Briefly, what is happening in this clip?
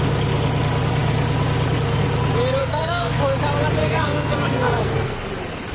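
John Deere tractor's diesel engine running steadily under load with a steady whine as it pulls through a flooded, muddy paddy field.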